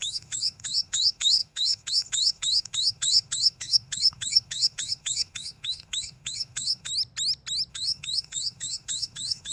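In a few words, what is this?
munia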